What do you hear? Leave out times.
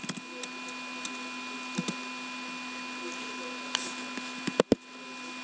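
Sparse clicks and light taps over a steady electrical hum.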